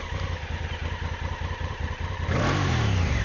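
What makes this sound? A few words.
motorcycle engine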